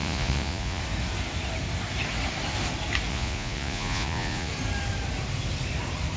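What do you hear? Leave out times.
Outdoor ambience.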